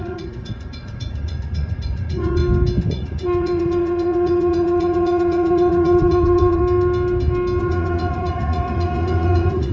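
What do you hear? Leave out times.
NCTD Sprinter railcar, a Siemens Desiro diesel multiple unit, sounding its horn in the grade-crossing pattern as it approaches: long, long, short.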